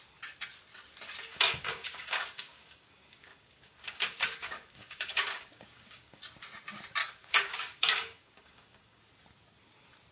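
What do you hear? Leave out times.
A plastic cat track toy being batted by a cat's paw.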